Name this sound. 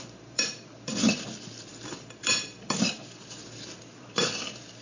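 spoon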